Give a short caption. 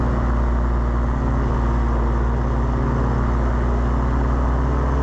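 Paramotor trike's engine and propeller running steadily in flight, a loud continuous drone.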